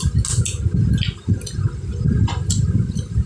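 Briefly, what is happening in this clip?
A boy chewing fried street food from a skewer close to the microphone, with wet mouth clicks and smacks scattered throughout.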